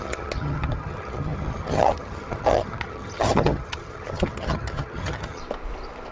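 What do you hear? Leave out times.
Laces pulled through the metal eyelets of leather boots: scratchy rubbing and small clicks, with a few short rustling pulls, over a steady background hum.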